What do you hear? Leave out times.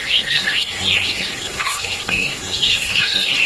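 Many small birds chirping continuously, with short high calls overlapping one another and no pause.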